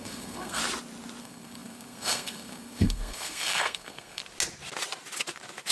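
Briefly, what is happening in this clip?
Rusty steel blade-guard parts of a Makita 4190D cordless circular saw being worked with hand tools.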